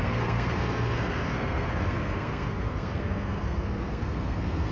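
Steady outdoor city background noise: a low traffic hum with some wind on the microphone.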